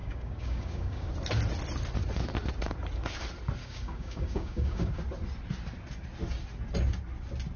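Footsteps, clinks and knocks as a person walks indoors and a door is opened, with a sharp rattle about a second in, over a steady low rumble on the microphone.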